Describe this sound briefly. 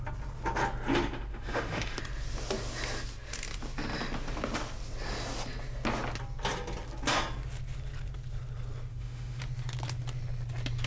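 Rustling, crinkling and clattering of cables and objects being handled on metal shelving, over a steady low hum.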